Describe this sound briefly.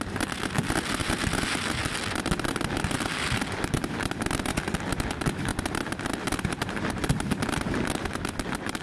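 Aerial fireworks display: a continuous barrage of shell bursts and dense crackling.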